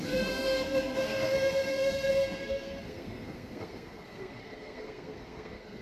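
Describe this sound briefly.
Adelaide Metro diesel railcar running on the line with a steady rumble of engine and wheels.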